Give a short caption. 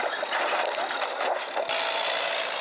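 Tracked mine-clearing robot with a front roller driving.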